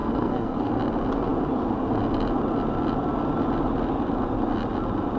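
Steady engine and road noise heard inside a vehicle cruising at highway speed.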